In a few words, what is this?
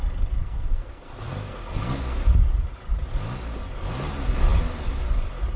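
car engine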